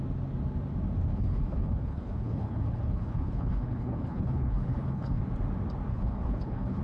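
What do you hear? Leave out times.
Car engine and road noise heard from inside the cabin. It starts as a low idle at a stop.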